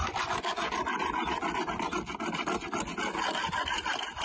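Barnacles and oyster shell being scraped off a panga's hull by hand: rapid, rough scraping strokes over the hull surface.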